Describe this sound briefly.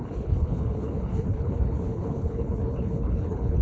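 Watersnake trolling motor pushing the kayak along.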